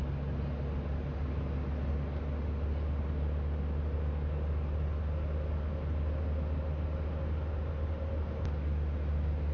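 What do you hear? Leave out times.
Bus engine droning with road and wind noise inside the cabin while cruising on a highway, a steady low hum throughout.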